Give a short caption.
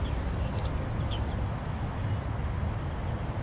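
Steady riverside outdoor background: a low rumble with an even hiss.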